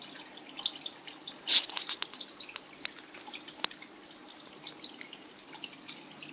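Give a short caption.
Small homemade waterfall in a snake vivarium, water dripping and trickling in irregular drops and splashes.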